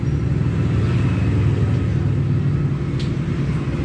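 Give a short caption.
Steady low machine hum with several fixed low pitches, and a few faint ticks on top.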